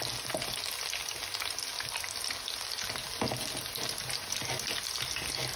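Battered chicken pieces frying in shallow oil in a non-stick pan: a steady sizzle with scattered small crackles and pops, one louder pop about three seconds in.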